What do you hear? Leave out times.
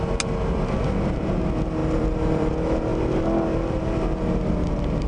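Corvette C6 Z06's 7.0-litre V8 driven hard from inside the cabin, its note rising under acceleration and dropping back again and again at gear changes and braking. Steady road and wind noise lies beneath it.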